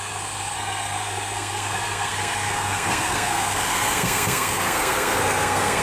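Indian Railways RM80-92U ballast cleaning machine, with coaches coupled behind, running along the track toward the listener: a steady low drone that grows louder as it nears, with a couple of sharp wheel knocks about four seconds in.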